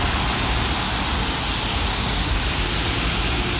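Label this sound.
bus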